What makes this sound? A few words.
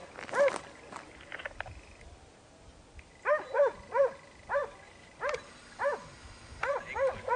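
dog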